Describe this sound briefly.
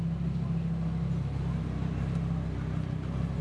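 Lamborghini Huracán STO's V10 engine running steadily at low revs as the car creeps away.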